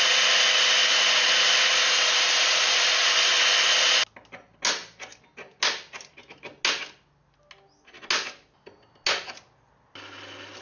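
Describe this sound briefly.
Compact belt sander clamped in a bench vise, running with an aluminium bracket pressed against the belt.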